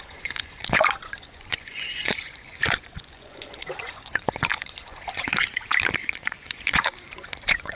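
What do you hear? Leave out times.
Underwater sound picked up by a snorkeler's camera.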